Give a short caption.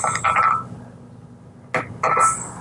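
Wooden stick scraping and tapping in a small plastic cup of mixed epoxy, in a few short runs of faint clicks and scrapes.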